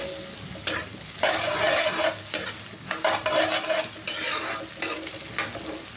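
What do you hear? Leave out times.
Egg and potato frying in a wok, sizzling steadily, while a metal spatula stirs and scrambles them, scraping and clacking against the pan in irregular strokes.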